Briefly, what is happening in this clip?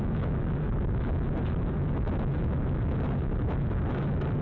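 Steady, loud rush of wind buffeting the built-in microphone of a rear-facing bike-light camera while cycling, mixed with road and tyre noise.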